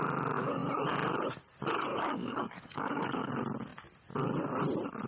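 Dog growling in several long, rough growls with short breaks between them, the sound of a dog worked up while biting and tugging at a stick in play.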